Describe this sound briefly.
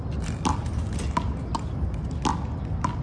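Squirrel cracking and gnawing in-shell peanuts.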